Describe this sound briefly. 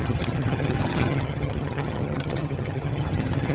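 Vehicle engine running under way on a rough dirt road.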